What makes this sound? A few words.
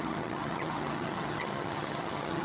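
jet airliner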